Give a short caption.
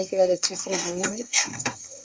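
Metal spatula stirring thick masala and cream in a kadai, scraping and clinking against the pan in a quick, irregular run of clicks.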